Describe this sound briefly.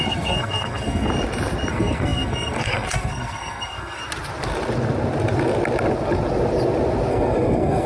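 A bicycle rolling along a path, giving a continuous rumble of tyre and wind noise.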